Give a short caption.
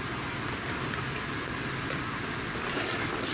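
Insects trilling in one steady high note, with a few sharp knocks.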